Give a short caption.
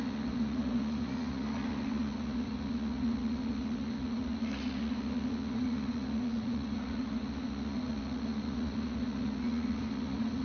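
A steady machine drone with a constant low hum over a broad rumble.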